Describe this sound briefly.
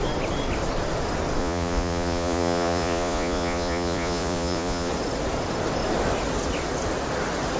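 Outdoor field ambience.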